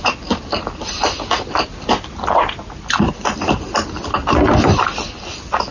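Close-miked chewing and mouth smacking as a person eats, many short clicks a few times a second, with one louder burst about four and a half seconds in.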